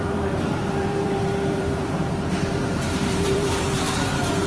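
CNC router machine running: a steady whine held on one pitch over a low rumble, with light clicks and hiss coming in about halfway through.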